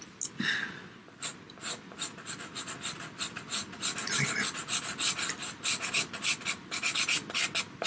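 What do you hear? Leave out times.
Pastel pencil scratching on PastelMat pastel paper in short, quick strokes.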